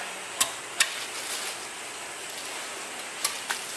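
Four sharp clicks of butchers' knives working through sides of pork on a steel table, two in the first second and two close together near the end, over a steady background hiss.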